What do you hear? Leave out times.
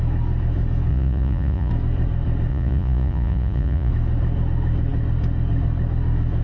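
Semi-truck's diesel engine idling, a steady low rumble heard from inside the cab.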